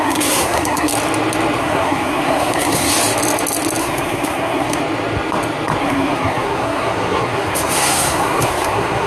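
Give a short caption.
Pot of chorba soup cooking on the stove: a steady hissing simmer.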